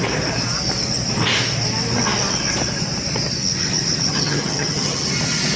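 A steady high-pitched insect chorus drones throughout, with footsteps on an asphalt road scuffing about every two-thirds of a second; the loudest step comes about a second in.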